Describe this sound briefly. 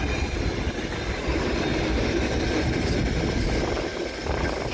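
Passenger coaches rolling slowly past on the rails, a rumble with scattered clicks that fades as the last coach goes by.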